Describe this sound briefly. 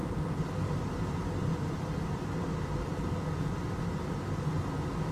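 Steady machine hum with a few fixed tones over a soft even hiss, unchanging, with no distinct clicks or knocks.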